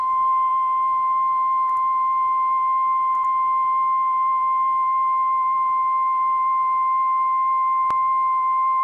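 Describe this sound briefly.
NOAA Weather Radio 1050 Hz warning alarm tone.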